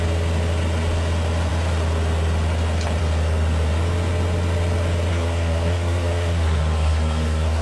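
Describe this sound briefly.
Case 580L backhoe loader's four-cylinder diesel engine running steadily.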